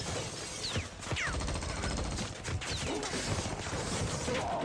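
Rapid pistol gunfire in a film soundtrack, shot after shot in quick succession, with a few short falling whines among the shots.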